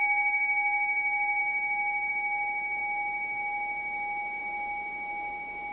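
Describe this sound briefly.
Struck bowl bell ringing out: a clear tone with higher overtones, fading slowly with a gentle wavering.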